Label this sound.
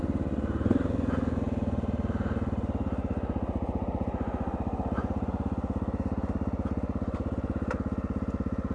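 motorcycle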